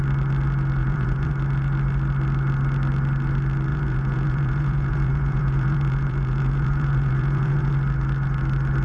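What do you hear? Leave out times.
Helicopter engine and main rotor running steadily at high power, heard close up from a camera mounted on the helicopter's fuselage, with a strong steady low hum and no letup, as the aircraft prepares to lift off and lifts off among other Robinson helicopters.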